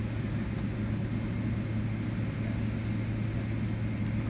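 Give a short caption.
Boeing 777-200LR's GE90 turbofan engines running at idle during taxi, a steady low hum heard from inside the cabin, with a faint steady high whine over it.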